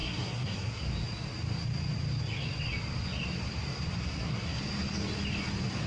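Outdoor ambience: a steady, high insect drone with a handful of short bird chirps scattered through it, over a low steady rumble.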